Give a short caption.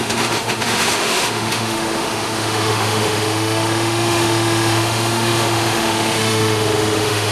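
Wood sawdust machine running steadily: a motor hum under a broad rushing noise, its pitch wavering and dipping slightly a few times.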